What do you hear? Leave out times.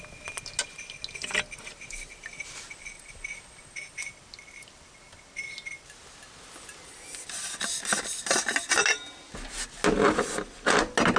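Liquid poured in several short bursts between stainless steel camp cups, with clinks and knocks of steel cups, lids and bottles, some left ringing.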